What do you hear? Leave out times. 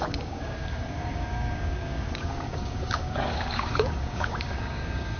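Low water swishing and sloshing as an electrofishing pole is swept through a shallow muddy pond, with a few light knocks and a faint steady high whine.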